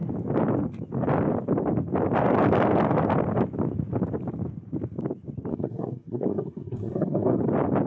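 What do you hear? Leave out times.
Wind buffeting the microphone in a loud, swelling rumble, with irregular crunching clicks on top.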